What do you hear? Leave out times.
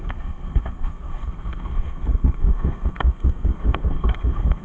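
Mountain bike ridden over a rough trail and wooden boardwalk, heard from a handlebar-mounted camera. Low wind rumble on the microphone, with a constant irregular clatter of knocks and rattles from the bike and its tyres jolting over the bumps and slats.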